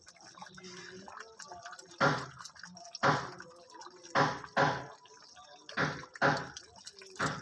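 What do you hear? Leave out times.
Thick chicken chaap gravy simmering in a wide metal pan, with about ten thick plops as bubbles burst at irregular intervals.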